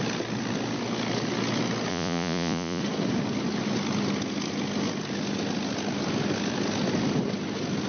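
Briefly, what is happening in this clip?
P-51 Mustang's Packard Merlin V12 engine running at low taxi power as the fighter rolls slowly past, a loud steady propeller-engine drone with a constant low hum.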